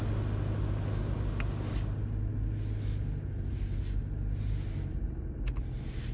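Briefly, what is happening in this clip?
Road noise heard inside a moving car's cabin: a steady low drone of engine and tyres, with a few faint clicks scattered through it.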